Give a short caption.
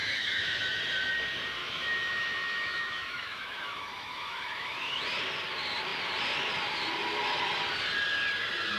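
Blizzard wind.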